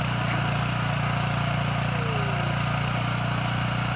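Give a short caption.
The Kellfri towable backhoe's 9 hp petrol engine runs steadily under digging work.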